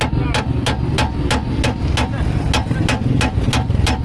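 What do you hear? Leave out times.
Steel hammer striking a steel drift held against a car's rear axle stub and hub: a few separate metallic blows.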